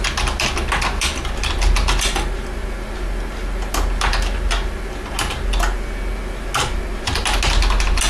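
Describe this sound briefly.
Typing on a computer keyboard in irregular runs of keystrokes.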